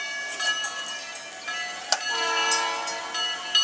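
Los Angeles Railway PCC streetcar of 1937 rolling past at slow speed, its running gear giving several steady high tones, with a sharp click about two seconds in.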